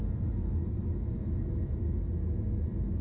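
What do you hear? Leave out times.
Boeing 737-800's CFM56-7B turbofan engines spooling up to takeoff thrust, heard inside the cabin.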